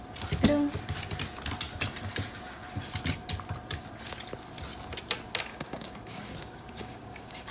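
Chihuahua's claws clicking and tapping rapidly on a wooden floor as it spins and prances excitedly, the taps thinning out over the last few seconds.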